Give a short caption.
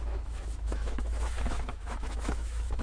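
Rustling, scraping and clicking of an insulating foam mat being handled and fitted against a car's side window, over a steady low hum.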